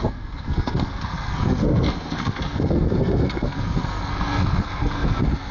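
Timber truck's diesel engine running under load while its truck-mounted crane loads pulpwood, with irregular knocks and clunks of logs being gripped and dropped onto the load.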